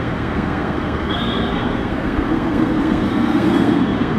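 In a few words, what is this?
background noise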